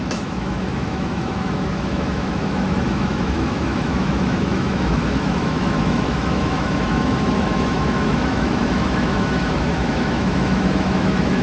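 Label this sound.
bakery machinery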